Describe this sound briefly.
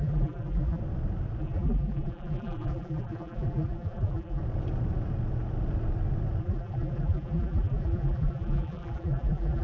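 Steady low rumble of a moving road vehicle, with wind noise on the microphone.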